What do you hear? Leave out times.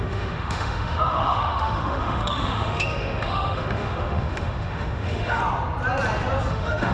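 Badminton play in a large, echoing hall.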